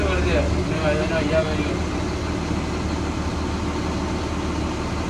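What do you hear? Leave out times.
Bharat Benz sleeper coach driving, heard from the driver's cabin: a steady low engine and road hum.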